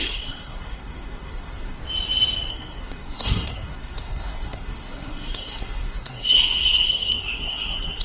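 Scattered single computer mouse clicks, a dozen or so spread unevenly, with a faint high-pitched tone about two-thirds of the way through.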